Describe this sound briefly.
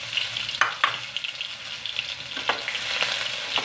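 Chopped onions sizzling in hot oil in a kadai, with a steady hiss. A metal slotted spatula scrapes and knocks against the pan as they are stirred.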